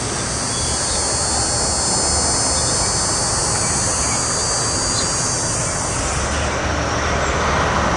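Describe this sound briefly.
Insects trilling outdoors.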